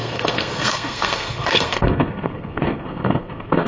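Skateboard on concrete: wheels rolling and the board clacking against the ground, with the sharpest clack a little under two seconds in. After that come a few duller knocks.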